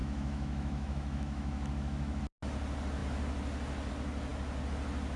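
Cabin cruiser's engine running steadily at cruising speed, a low even drone with water and wind rushing along the hull. The sound cuts out for an instant about two seconds in, then carries on the same.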